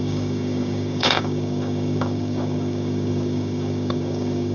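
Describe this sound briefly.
Steady low electrical hum made of several even tones.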